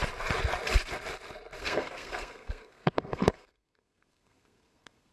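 A beagle mouthing and chewing on a GoPro camera, its teeth and jaws scraping and rustling against the housing close on the microphone, with a few sharp clicks; the sound cuts off abruptly about three seconds in, leaving near silence.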